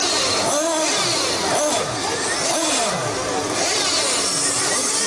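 Radio-controlled racing trucks running on a dirt track, their small motors revving up and down in many overlapping rising and falling pitches as they accelerate and slow through the corners.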